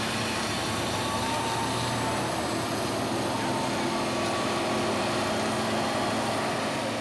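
Car doing a burnout: engine held at high revs with the tyres spinning on the pavement, a steady roar that fades out near the end.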